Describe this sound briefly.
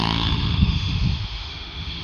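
Blade Fusion 700 electric RC helicopter in flight: a motor and rotor whine that keeps rising and falling in pitch. Several loud swishing surges of rotor-blade noise come during the harder manoeuvres.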